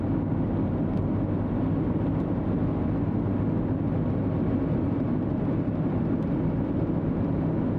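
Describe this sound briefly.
A vehicle on the road, its road and engine noise a steady low drone.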